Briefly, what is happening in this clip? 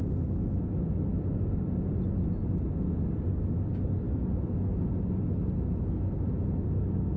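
Steady cabin noise inside an Airbus A320 in flight: the even drone of its CFM56 engines under the rush of air past the fuselage, with a low, unchanging hum.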